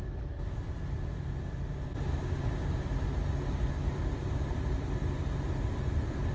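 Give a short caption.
Steady low road and engine rumble heard inside a vehicle's cab moving at highway speed.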